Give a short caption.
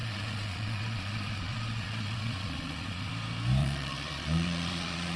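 Diesel engines of crawler-track rice combine harvesters running steadily.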